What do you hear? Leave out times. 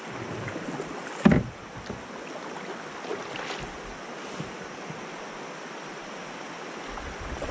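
Swift river water rushing and splashing around a kayak as it is paddled, a steady rushing noise.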